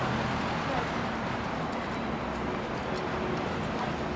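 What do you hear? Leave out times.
Busy city street ambience: indistinct voices of passers-by over steady traffic noise.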